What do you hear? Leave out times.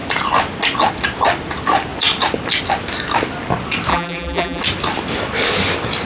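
A person chewing a mouthful of pani puri.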